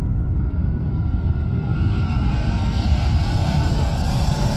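A C-17 Globemaster III's four turbofan jet engines at takeoff power as the aircraft rolls and lifts off: a loud, steady rumble with a higher hiss that grows louder about two seconds in.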